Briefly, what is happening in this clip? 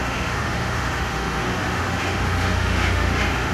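Kubota DC-70 combine harvester's diesel engine running steadily and loudly.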